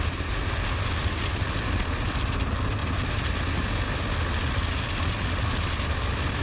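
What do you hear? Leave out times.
Steady, loud rush of wind over the microphone in skydiving freefall.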